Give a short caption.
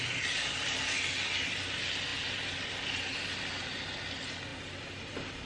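Raw chicken breasts sizzling in hot olive oil and butter in a nonstick skillet.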